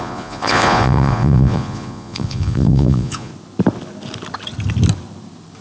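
Stage noises of a performer moving about: a few sharp clicks and knocks among soft low thumps, with quiet gaps between them.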